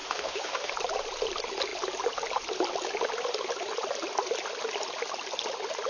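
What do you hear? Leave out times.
Small shallow creek trickling steadily, a constant wash of flowing water dotted with many fine drips and ticks.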